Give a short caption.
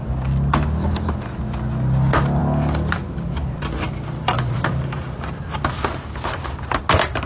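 Plastic clips of a laptop's bottom cover snapping loose as the cover is pried up by hand: a scattered series of sharp clicks.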